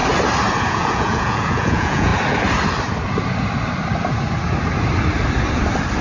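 Wind buffeting the microphone: a loud, steady, uneven low rumble, easing slightly in the upper range about two and a half seconds in.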